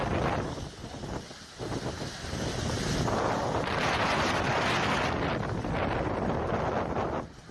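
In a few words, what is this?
wind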